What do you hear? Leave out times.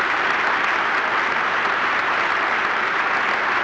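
An audience applauding.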